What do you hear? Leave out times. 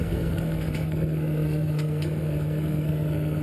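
Off-road vehicle's engine running steadily under load while driving over sand.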